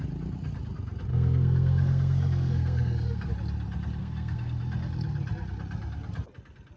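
Petrol dispenser's pump motor running with a steady low hum while fuel is delivered, starting about a second in and cutting off suddenly near the end, as a preset 300-rupee fill is reached.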